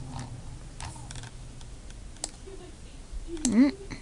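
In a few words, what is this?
computer mouse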